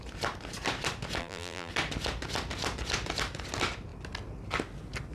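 A deck of oracle cards shuffled by hand: a quick run of sharp card slaps, about three a second, that stops about three and a half seconds in, followed by a few lighter taps.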